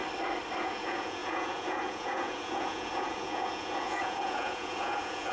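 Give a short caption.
Locomotive standing and running.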